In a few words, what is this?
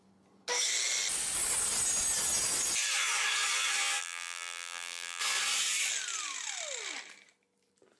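angle grinder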